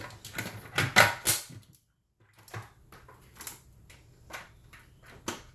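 Hard plastic parts of an ice cream maker knocking and clicking as they are handled and fitted together: a cluster of loud clatters about a second in, then scattered lighter clicks.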